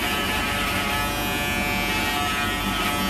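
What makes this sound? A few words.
electric shaver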